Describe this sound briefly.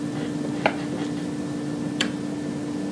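Five faint, irregular clicks and taps of hands meeting while signing, over a steady low electrical hum.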